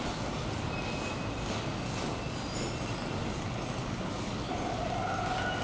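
Steady city street ambience with a low rumble of distant traffic. About four and a half seconds in, a short held tone rises over it.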